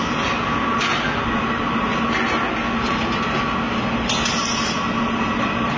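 Steady workshop machinery noise with a constant hum, broken by a few short sharp knocks.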